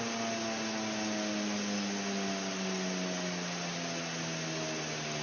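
Federal Signal 2001-DC outdoor warning siren sounding its Attack signal, one wailing tone sliding slowly and steadily down in pitch.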